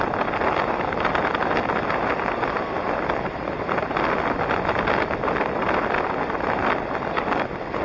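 Steady, loud wind noise on the microphone of a camera moving at skating speed, mixed with inline skate wheels rolling on asphalt.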